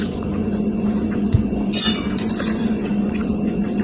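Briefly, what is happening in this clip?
Close-up eating sounds.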